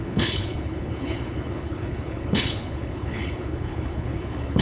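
A person breathing hard in a steady rhythm: a sharp, loud exhale about every two seconds, with fainter breaths between, over a steady low hum.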